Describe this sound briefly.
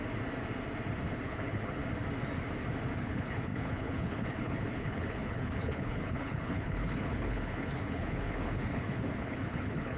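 Steady low rumble and hiss of a car cabin, from the engine, road and ventilation.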